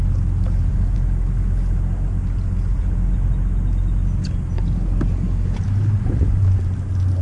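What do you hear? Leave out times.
Boat's outboard motor idling with a steady low hum, with a few faint clicks over it.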